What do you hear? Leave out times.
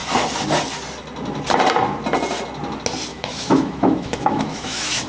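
Wooden spatula scraping and knocking against a frying pan as a pizza base cooks, in irregular strokes with short pauses between them.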